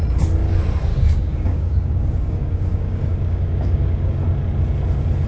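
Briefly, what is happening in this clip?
Alexander Dennis Enviro400 MMC Smart Hybrid double-decker bus heard from the passenger cabin: a steady low drone of the running bus.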